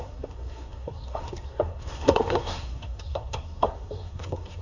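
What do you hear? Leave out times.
Torx screwdriver being turned by hand to back out a screw from the plastic radiator support, giving scattered clicks and short scrapes of the bit and plastic.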